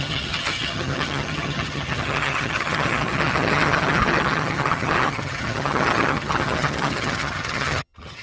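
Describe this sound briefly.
Passenger train running along the track, heard from inside a coach at an open window: steady rumble and rattle of the wheels on the rails.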